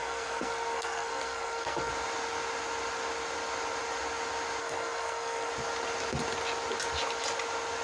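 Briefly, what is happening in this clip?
Steady whirring hum with a faint whine from a powered-up inverter welding machine.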